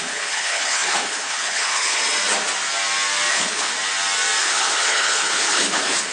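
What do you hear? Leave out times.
Handheld power tool cutting into a concrete ceiling beam, its motor running loud with a pitch that repeatedly dips under load and recovers.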